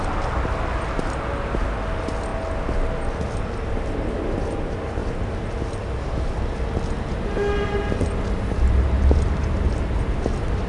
Maanplein, Binckhorst, Den Haag - KPN walk to road
walk from KPN office to Maanweg. Traffic. Soundfield Mic (ORTF decode from Bformat) Binckhorst Mapping Project